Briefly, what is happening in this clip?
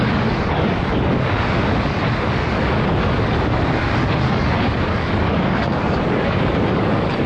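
Wind rushing over the microphone of a camera moving along a road, a loud steady roar with low rumble, mixed with tyres rolling on concrete.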